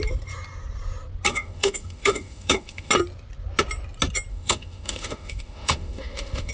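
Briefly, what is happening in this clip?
Concrete blocks and chunks of rubble knocking and clinking against each other as they are handled.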